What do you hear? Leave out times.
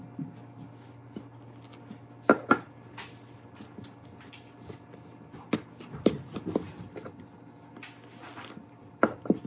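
Spatula stirring flour and water into a thick batter in a stainless steel mixing bowl: soft, irregular scrapes and clicks as it drags through the flour and knocks the bowl.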